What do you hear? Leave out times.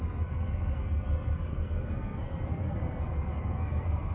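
Space 'sound' presented as that of Uranus's moon Miranda.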